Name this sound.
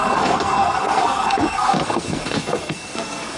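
police siren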